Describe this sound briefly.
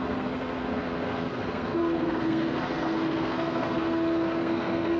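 A steam sternwheeler's whistle sounding long, held blasts at several pitches. Quieter tones come first.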